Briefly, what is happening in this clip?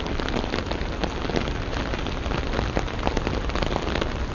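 Steady rain falling and pattering on wet pavement.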